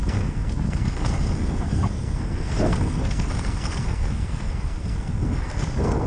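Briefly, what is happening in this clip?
Wind buffeting the microphone in a heavy, continuous low rumble, with the irregular knocks and rattles of a Norco Aurum downhill mountain bike riding fast over a rough, rooty and rocky trail.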